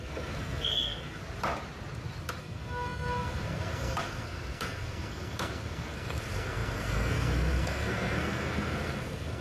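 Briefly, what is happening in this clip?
Knife cutting tuna into chunks on a wooden chopping block, the blade knocking sharply on the block a handful of times, over a steady low rumble of road traffic.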